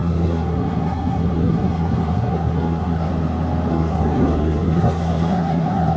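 A farm machine's engine running steadily at a constant speed, with a low hum and a few held higher tones, as it scrapes old hay out of a goat pen.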